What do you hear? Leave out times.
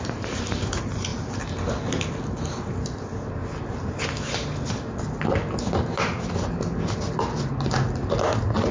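Shetland sheepdog gnawing a cow horn chew: teeth scraping and crunching on the horn, with irregular sharp clicks and cracks.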